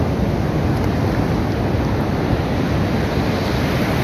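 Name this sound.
waves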